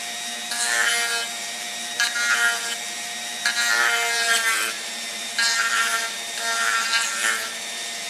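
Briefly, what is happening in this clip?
Chicago Electric rotary tool running at its lowest speed, its bit grinding down a squared corner of a Kydex holster in long strokes.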